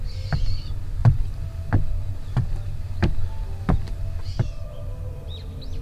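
Footsteps climbing wooden trail steps, about one and a half a second, over a steady low rumble of wind on the microphone. Near the end a bird starts a quick series of high chirps.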